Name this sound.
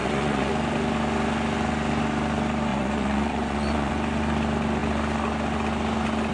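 tractor engine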